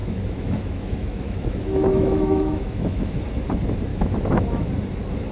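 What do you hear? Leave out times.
Passenger train running on the rails: a steady low rumble with irregular clicks and knocks of the wheels over rail joints.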